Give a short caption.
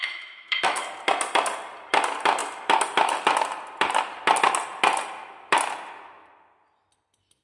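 Balls rolling and clattering through a wooden marble run, a rapid jumble of clicks and knocks as they hit the track and each other.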